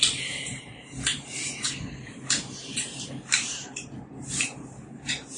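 Close-up eating sounds: wet chewing and lip-smacking of a mouthful of braised pork, a dozen or so short, sharp smacks at an irregular pace.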